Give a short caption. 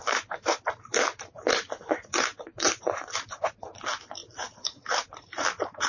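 Close-miked eating sounds: crisp crunching and wet chewing of green chili kimchi and noodles.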